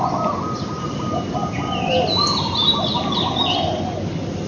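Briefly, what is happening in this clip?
Birds calling: a continuous run of short mid-pitched calls.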